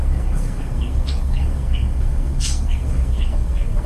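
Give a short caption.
Small birds chirping in short, scattered calls over a low steady rumble.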